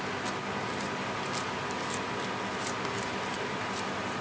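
Silicone spatula pressing and spreading sticky mashed potato filling over shredded cheese and dough, giving scattered light, irregular wet clicks over a steady background hiss.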